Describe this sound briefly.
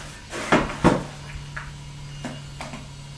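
Scattered scrapes and light knocks of mortar being worked from a plastic bucket.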